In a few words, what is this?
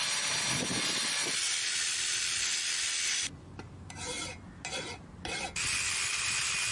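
cordless drill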